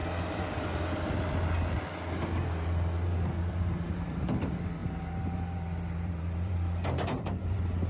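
Bobcat skid-steer loader's engine running at a steady speed as the machine drives, with a single sharp knock about four and a half seconds in and a quick cluster of sharp knocks around seven seconds in.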